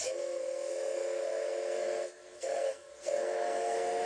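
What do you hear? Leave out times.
CK124 steam tank locomotive's whistle sounding a steady chord of several low notes.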